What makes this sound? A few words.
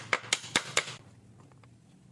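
wooden strips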